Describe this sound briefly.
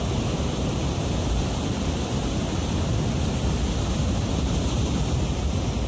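Ocean surf breaking and washing against a rocky shoreline: a steady rush of water noise with a low rumble, likely with wind on the microphone.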